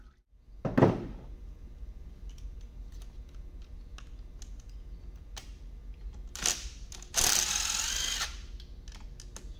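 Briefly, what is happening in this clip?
Cordless drill backing out the oil pan bolts of a Yamaha jet-ski engine.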